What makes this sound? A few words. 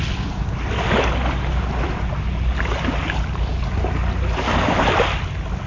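waves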